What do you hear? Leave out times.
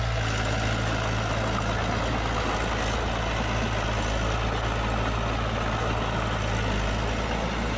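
Heavy earthmoving machine's diesel engine running steadily at a low, idle-like speed: a constant deep rumble with no revving.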